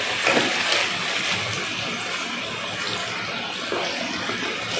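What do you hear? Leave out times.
Potato pakoras deep-frying in hot oil: a steady sizzle and crackle of bubbling oil, with a few sharper pops.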